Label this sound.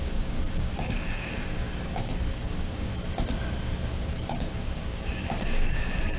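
computer mouse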